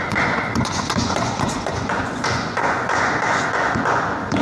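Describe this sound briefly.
Sparse, uneven applause from a small crowd: scattered handclaps in an irregular patter after a point.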